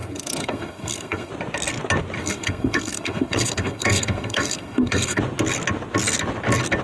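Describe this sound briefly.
Socket ratchet clicking in quick back-and-forth strokes as a bolt is undone on an old car's rear axle housing.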